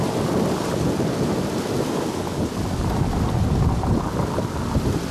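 Road traffic driving through the intersection, with a low, unsteady wind rumble on the microphone.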